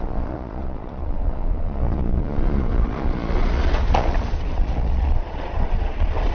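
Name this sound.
gunfire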